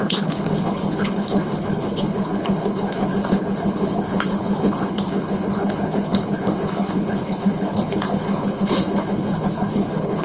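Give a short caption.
Wet chewing and mouth sounds of people eating rice and curry by hand, with fingers squelching food against steel plates and many small scattered clicks and smacks. A steady low hum runs underneath.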